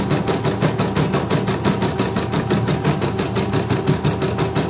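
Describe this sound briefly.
CNY E900 embroidery machine, covers off, stitching a test design: the needle mechanism runs at a rapid, even rhythm. Its freshly oiled mechanism is stitching smoothly, without skipped stitches.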